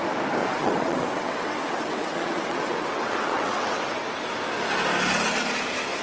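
Steady rushing road traffic and wind noise. About five seconds in it swells as a motorcycle engine passes close by.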